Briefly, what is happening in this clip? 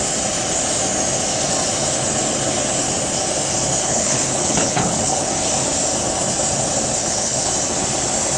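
Steaks sizzling in hot oil and juices on a ridged grill pan over a gas flame: a steady hiss, with a constant rushing noise underneath.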